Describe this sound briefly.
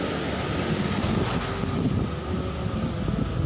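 Sea surf breaking and washing through shallow water, with wind rumbling on the microphone. A faint steady whine runs underneath.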